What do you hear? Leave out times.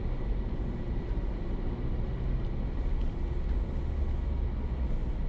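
Ford Bronco driving on an off-road trail: a steady, continuous low engine and drivetrain rumble.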